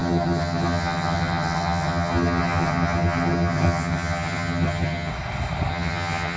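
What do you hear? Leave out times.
Case IH JXU 105 tractor working under load, pulling a Gaspardo Pinta 400 pneumatic seed drill while sowing: a steady diesel engine drone mixed with the steady whine of the drill's seed-blowing fan.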